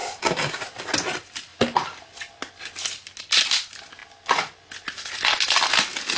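Crinkling, rustling and tearing of a packet of postcards' wrapping as it is cut and pulled open by hand, with irregular sharp crackles.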